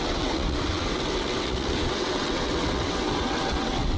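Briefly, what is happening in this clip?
Factory machinery running at a mesh-belt dryer on a puffed-snack production line: a loud, steady mechanical rush and hum with a faint high whine.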